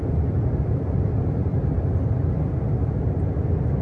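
Steady low roar of a Boeing 777-300ER's engines heard inside the passenger cabin.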